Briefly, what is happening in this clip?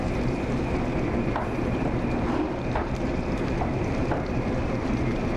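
Sesame-crusted tuna searing in a smoking-hot oiled pan on a gas burner: a steady sizzle over a low rumble.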